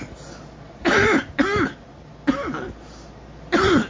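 A man coughing in a fit of about five short, harsh coughs.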